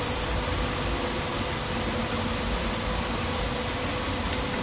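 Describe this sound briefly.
Steady background hiss with a faint steady hum and a thin high whine.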